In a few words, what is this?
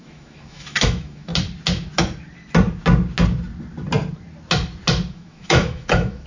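mallet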